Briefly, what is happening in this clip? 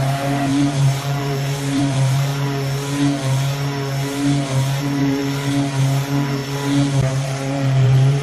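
Electric finishing sander with a dust bag running steadily as its pad is pushed across bare wood, a constant motor hum with a rasping hiss from the sandpaper.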